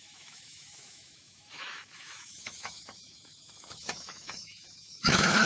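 Pneumatic impact wrench on a wheel lug nut, set to a lower torque for tightening: near the end it fires in one loud burst of just over a second, rapid hammering under a hiss of exhaust air. Before that, faint hiss and a few light clicks.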